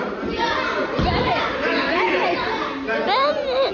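Many young children's voices and chatter echoing in a large hall, with a thump about a second in and a high-pitched child's shout near the end.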